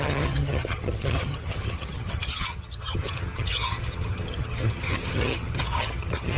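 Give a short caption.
Thick freezer frost being scraped and crunched with a metal spoon and a small wooden-handled blade, in quick repeated strokes.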